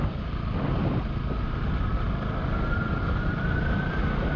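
Pulsar motorcycle engine running at a steady cruising speed, ridden along a paved road, with wind rushing over the camera microphone. A thin high whine runs through it and rises slightly in pitch partway through.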